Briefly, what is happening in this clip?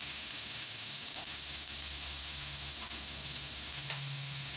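Curly kale sizzling in a nonstick frying pan as it is stirred and tossed with chopsticks. Many short, light clicks of the chopsticks against the pan sound over a steady hiss.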